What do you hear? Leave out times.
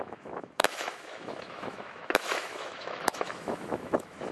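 A Pyroco 'Mumie' 16-shot compact firework cake firing in sequence.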